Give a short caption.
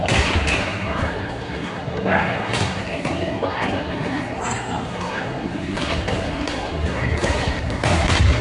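Badminton rally sounds in a reverberant gym: repeated sharp hits of rackets on shuttlecocks and footfalls on the hardwood floor, over steady chatter of players' voices.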